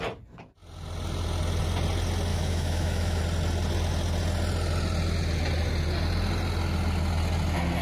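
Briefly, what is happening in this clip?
SAME Laser 150 tractor's diesel engine running with a steady low drone.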